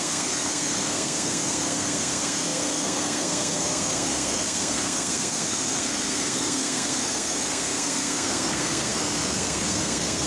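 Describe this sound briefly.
Tammermatic RoboJet tunnel car wash running: a steady hiss of water jets spraying, over machinery noise from the wash equipment.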